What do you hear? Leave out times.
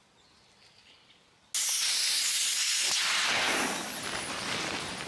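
Air rushing out of a Feelgood air shelter's inflatable air beam through its opened valve as the tent is deflated.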